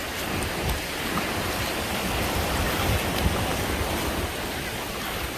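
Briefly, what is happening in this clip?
Small surf breaking and washing up a sandy shore in a steady hiss, with wind buffeting the microphone as a low rumble.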